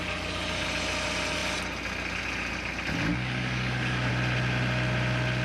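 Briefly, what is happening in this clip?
Combine's diesel engine idling just after being started.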